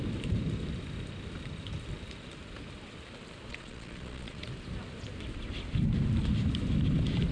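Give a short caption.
Steady rain falling, with scattered sharp drop clicks.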